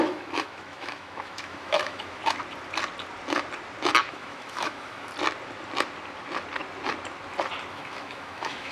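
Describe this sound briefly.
Biting and chewing crisp raw vegetables.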